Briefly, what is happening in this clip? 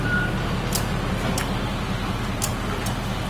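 Vehicle engine idling steadily, with a few short sharp clicks and knocks scattered over it.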